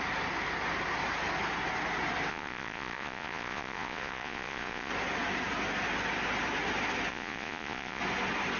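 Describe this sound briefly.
Tractor-driven Gill thresher running steadily while threshing pigeon peas: a loud, even rush of machine noise with a constant hum.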